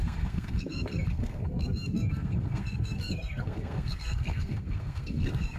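Bare feet wading and kicking through shallow muddy water, sloshing and splashing. High honking bird calls come in short clusters about once a second over it.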